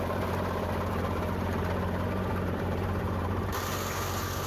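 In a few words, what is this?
tractor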